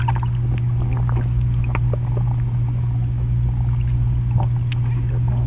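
Underwater ambience picked up by a submerged camera: a steady low hum with many faint, scattered clicks and ticks.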